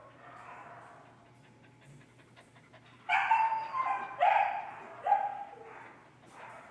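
Hound-mix dog giving a run of four short, high-pitched barks in quick succession about three seconds in, then a fainter one near the end, with soft panting before.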